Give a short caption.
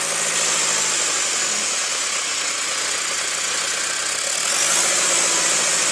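Freshly overhauled Perkins 1104D four-cylinder turbo diesel engine, fitted with a replacement Bosch fuel pump, running steadily at idle.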